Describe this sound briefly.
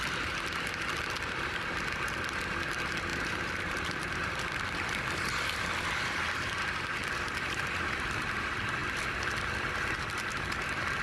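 A 150cc single-cylinder Yamaha motorcycle engine running steadily at cruising speed. Wind and rain noise over the microphone and the hiss of tyres on the wet road are mixed in.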